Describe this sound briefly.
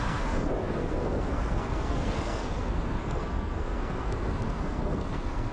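City traffic and road noise on wet streets.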